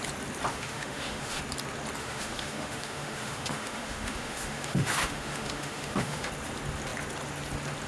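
Vizsla and Weimaraner puppies lapping and slurping puppy mush from a shallow metal pan: a steady wet smacking with scattered small clicks. Two sudden louder knocks stand out about halfway through, a second apart.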